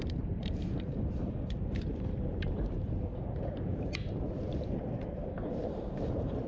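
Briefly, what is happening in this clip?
Wind buffeting the microphone as a steady low rumble over choppy water, with scattered sharp clicks and taps throughout.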